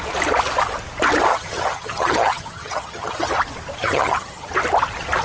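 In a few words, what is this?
water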